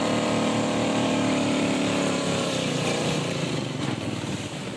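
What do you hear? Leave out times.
Motorboat engine running steadily.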